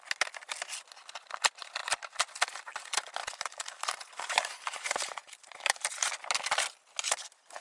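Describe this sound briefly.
Cardboard and plastic doll packaging being handled and opened.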